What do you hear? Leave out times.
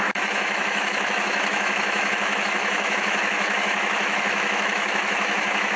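Steady running noise of idling vehicle engines.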